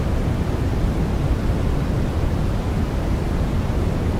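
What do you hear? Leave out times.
Brown noise: a steady, unchanging rushing noise, heaviest in the low pitches and thinning toward the high ones.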